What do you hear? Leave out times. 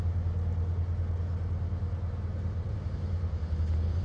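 Diesel multiple unit engine idling at a platform, a steady low drone.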